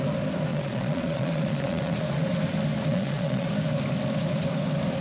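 A steady, engine-like low rumble with a constant hum above it and an even hiss, unchanging throughout.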